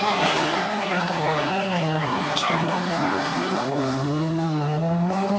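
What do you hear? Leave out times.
Rally cars at full throttle, a Ford Fiesta rally car and a Citroën C4 WRC among them: engines revving hard, each climbing in pitch and dropping back at every gear change. Several separate passes.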